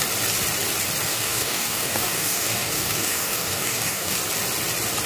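Chopped onion, tomato and capsicum frying in oil in a non-stick pan, giving a steady sizzling hiss.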